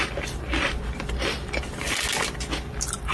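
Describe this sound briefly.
Crisp sesame wheat sticks bitten and chewed close to the microphone, a run of crunches.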